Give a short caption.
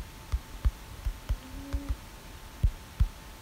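Fingertips tapping on a smartphone's glass touchscreen while typing on the on-screen keyboard.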